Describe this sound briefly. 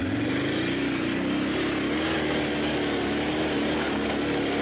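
ATV engine running under load on a trail.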